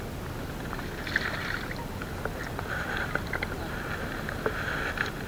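Steady wash of sea water with scattered light clicks and knocks.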